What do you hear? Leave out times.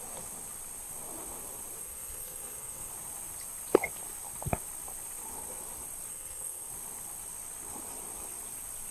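Steady high-pitched insect chorus, likely crickets, over a faint rustle of grass and air.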